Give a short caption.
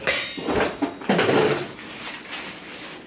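Kitchen clatter: a few knocks and thumps of things being moved about and set down.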